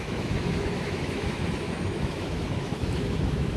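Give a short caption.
Steady hiss of rain on a city street mixed with traffic, under a heavy low rumble.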